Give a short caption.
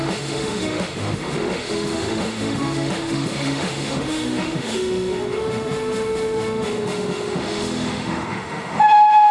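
Steam tank locomotives at work: first BR Standard Class 4 2-6-4T 80080 running with its train.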